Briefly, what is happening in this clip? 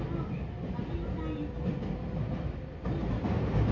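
Running noise of a Nagoya Municipal Subway N3000-series electric train heard inside the passenger car.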